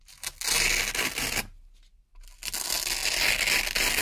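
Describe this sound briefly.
Velcro hook-and-loop strips being peeled apart one after another.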